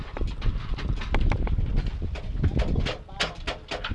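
Wind buffeting the microphone in a heavy, uneven rumble, with a slack sailboat mainsail flapping and snapping in many short, irregular cracks. Faint voices come in near the end.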